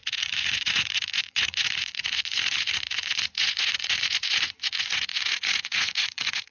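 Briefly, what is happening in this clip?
Green loop-side hook-and-loop fabric rubbed and pulled against a black hook-side Velcro base, the hooks catching and tearing free in a dense, continuous crackle broken by brief pauses.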